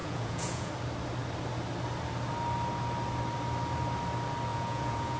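Steady room noise: a constant hiss over a low hum. A brief high hiss comes just under half a second in, and a thin steady whine starts about two seconds in.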